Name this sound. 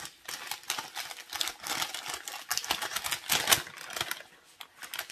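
packaging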